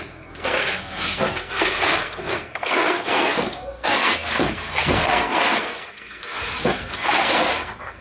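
A shovel scraping into gravelly soil and throwing it against the base of a tent wall, in repeated rough strokes about once a second.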